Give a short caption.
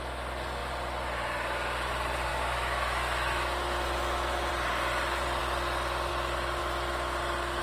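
MS65 tractor's diesel engine running steadily under load while it drives a rotary tiller through the soil.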